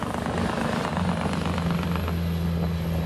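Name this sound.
truck engine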